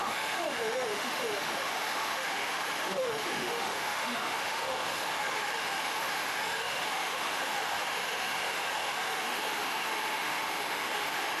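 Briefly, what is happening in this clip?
Hand-held hair dryer blowing steadily while hair is blow-dried and styled.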